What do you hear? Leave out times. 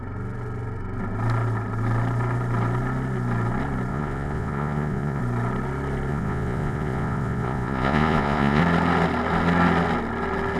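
Off-road vehicle engine pulling at changing revs.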